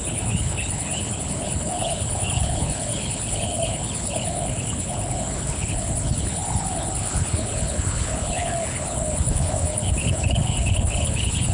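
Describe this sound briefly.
Birds calling over and over in short wavering calls and higher chirps, over a steady high insect buzz.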